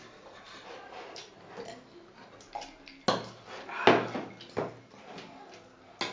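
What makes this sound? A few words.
cutlery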